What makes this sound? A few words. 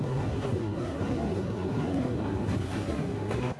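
subway train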